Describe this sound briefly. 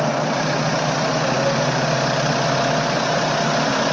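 Steady engine noise of airport ground equipment and aircraft on an apron: an even hum under a constant hiss.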